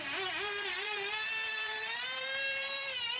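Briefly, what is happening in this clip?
Small model pulling tractor's motor giving a high, wavering whine as it drags a weight sled along the track.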